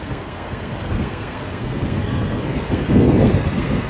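Street traffic rumble on a city street, swelling louder for about half a second a little past two and a half seconds in.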